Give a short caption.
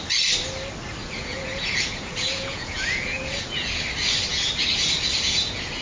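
Several wild birds calling at once.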